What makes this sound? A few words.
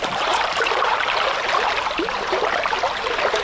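frying pan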